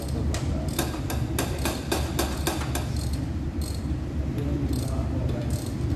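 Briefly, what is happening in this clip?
Metal parts and tools clinking and clicking as they are handled.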